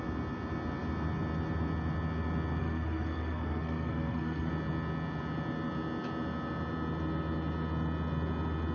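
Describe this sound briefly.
Steady drone of a passenger jet in cruise flight, heard inside the cabin: engine and air noise with a low hum and a few constant tones, unchanging throughout.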